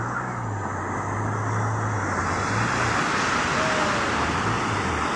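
Surf washing onto a sandy beach, a steady rush of breaking waves, with the low drone of a small fishing boat's outboard motor running as the boat comes in to shore; the motor's pitch wavers slightly and it drops away near the end.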